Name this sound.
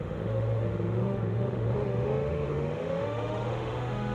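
motorcycle engine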